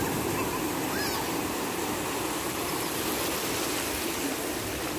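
Small sea waves breaking and washing up a sandy beach in a steady rush. A few faint, short high cries sound near the start and about a second in.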